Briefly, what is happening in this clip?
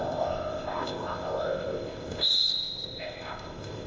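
Shouting voices from the arena over a wrestling bout.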